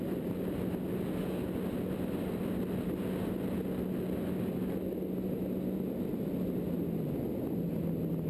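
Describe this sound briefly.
Car engine and road noise at a steady cruise.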